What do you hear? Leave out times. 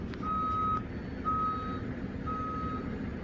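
Roll-off truck's engine running under load as a roll-off container is pulled up onto its tilted bed.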